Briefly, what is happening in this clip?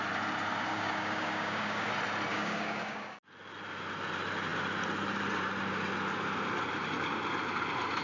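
Fendt Favorit 824 tractor's diesel engine running steadily under load, driving a Claas Quadrant 2200 large square baler as it bales grass, with the baler's machinery working.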